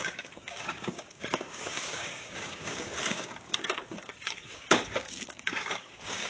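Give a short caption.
Hand tools digging into sand and gravel: irregular crunching and scraping with sharp knocks, over a steady hiss.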